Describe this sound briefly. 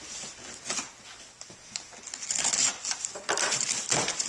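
A taped cardboard shipping box being opened by hand: irregular rustling, scraping and tapping of cardboard and clear packing tape, with many short clicks.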